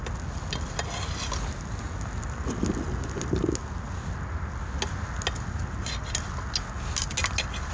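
Pine cones burning in a clay shichirin grill, crackling with scattered sharp pops and clicks, the loudest in a quick cluster near the end. A dull knock a little before halfway.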